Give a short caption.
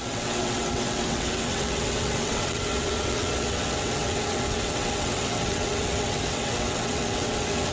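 Circulation pump and filter plumbing running: a steady mechanical hum with several held tones.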